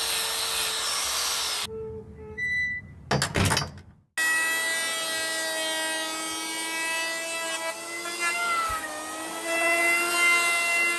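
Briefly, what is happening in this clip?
Angle grinder running steadily and grinding metal on an electric hand planer, throwing sparks.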